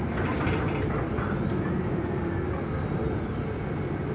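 Steady running noise of a city bus heard from inside the cabin: an even engine and road rumble.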